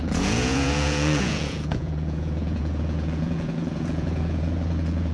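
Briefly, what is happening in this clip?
A battery-powered pole saw spins up and cuts into branches overhead, in four bursts that rise and fall in pitch.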